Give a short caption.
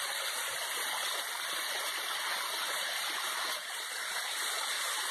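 Small cascading waterfall: water pouring and splashing over stepped rock ledges in a steady rush.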